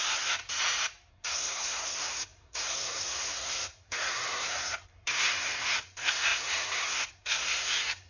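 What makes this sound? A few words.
airbrush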